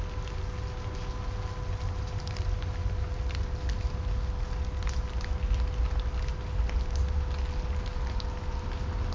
Franzosenweg, Halle (Saale), Deutschland - rain on leaves and drone
Halle, Franzosenweg, rainy Monday night, rain falls on autumn leaves, a seemingly electrical drone is all over the place, could't locate it.
(Sony PCM D50, Primo EM172)